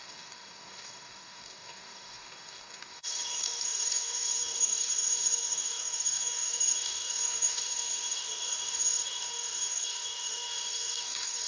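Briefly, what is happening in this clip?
Cabela's Commercial-Grade 1 HP Carnivore electric meat grinder running steadily with a whine and occasional small clicks, pushing a venison and pork blend through the coarse grinding plate.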